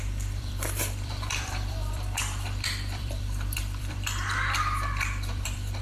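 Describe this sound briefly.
Close-miked eating sounds from a garlic Boston lobster being picked apart by hand and chewed.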